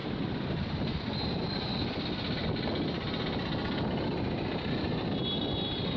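Twin WDG-3A ALCO diesel locomotives hauling a train at low speed, their engines giving a steady, heavy drone.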